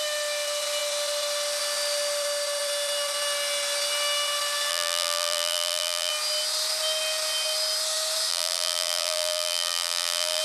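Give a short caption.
Electric wood router running at high speed with a small carving bit cutting into wood: a steady high motor whine that wavers slightly in pitch and dips briefly now and then as the bit is guided through the cut.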